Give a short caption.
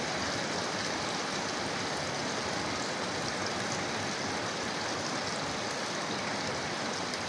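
Rainwater pouring steadily from a downpipe into a collection tank, a continuous rushing splash mixed with the hiss of falling rain.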